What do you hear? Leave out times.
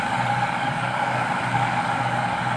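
Komatsu crawler excavator's diesel engine running steadily while it digs and loads soil into a dump truck.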